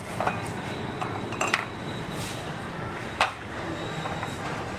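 Ceramic teacups and saucers clinking on a tray as they are set down and arranged, about five short sharp clinks, the loudest at the start and about three seconds in.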